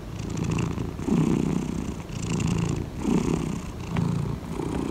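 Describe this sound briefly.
Long-haired tabby cat purring softly while being stroked on the head.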